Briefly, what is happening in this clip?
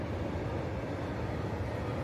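An M62 'Gagarin' diesel locomotive with its two-stroke V12 diesel engine approaches and passes, its engine rumble growing steadily louder.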